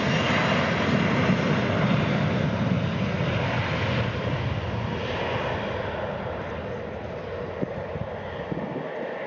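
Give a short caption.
Embraer E-Jet airliner's turbofan engines running at high power as it rolls past along the runway.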